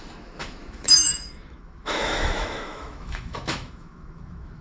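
A short, bright metallic clink that rings briefly about a second in, then a loud breath out lasting under a second, with a few light knocks around them.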